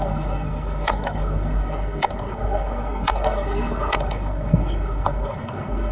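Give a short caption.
Computer mouse button clicking.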